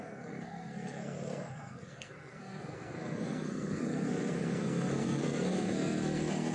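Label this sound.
motorcycle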